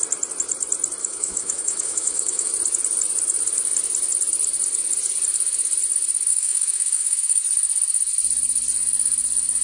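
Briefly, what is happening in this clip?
Summer insects shrilling.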